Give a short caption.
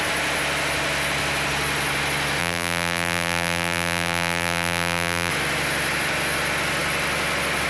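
Fishing boat's inboard marine diesel engine running steadily under power, a loud unbroken drone heard from inside the enclosed engine room.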